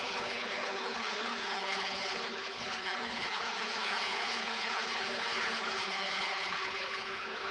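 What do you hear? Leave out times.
A field of 125cc two-stroke single-cylinder Grand Prix racing motorcycles running at race speed, many engine notes overlapping in a steady, high-pitched din.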